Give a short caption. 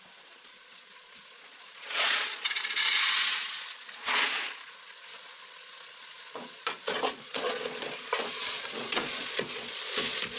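Water poured from a jug into a metal pot of meat and broth on a gas burner.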